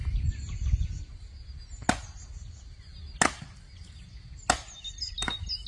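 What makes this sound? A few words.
chopping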